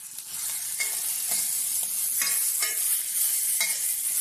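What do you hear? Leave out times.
Cubed yellow pumpkin sautéing in hot oil in a metal kadai: a steady sizzle.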